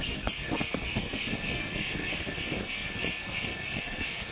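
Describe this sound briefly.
Wind buffeting the microphone of a bike-mounted camera while riding on a road, with road traffic underneath.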